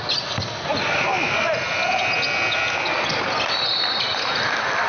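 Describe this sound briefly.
Indoor basketball gym during a game: a ball bouncing on the hardwood court, overlapping voices of players and spectators echoing in the large hall, and short high squeaks scattered throughout.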